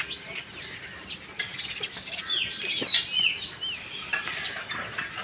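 A flock of birds chirping and calling in the trees, many short arched notes overlapping.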